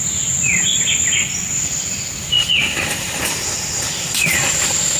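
Steady high-pitched insect drone, like a cricket, with a bird giving short falling chirps every second or two. A single sharp click sounds about four and a half seconds in.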